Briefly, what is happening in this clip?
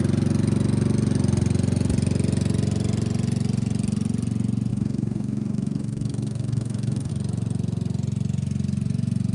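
Craftsman riding mower's small engine running as the mower is driven away and back.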